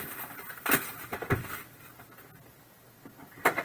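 Plastic shrink wrap being torn and crinkled off a cardboard trading card hobby box: a few short crackling rustles in the first two seconds, then quiet, with one more brief rustle near the end.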